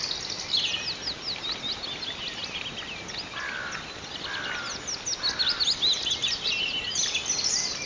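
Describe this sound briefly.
Songbirds singing.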